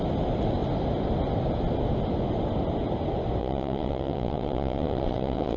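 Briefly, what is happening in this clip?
Ocean surf washing over and breaking against coastal rocks, a steady rush of water, with a few dull low thumps of wind on the microphone.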